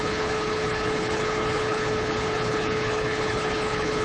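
A steady faint hum held on one pitch over an even hiss: background noise of the recording.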